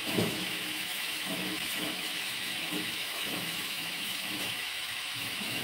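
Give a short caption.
Tap water running into a sink as hands are washed, with a few light knocks.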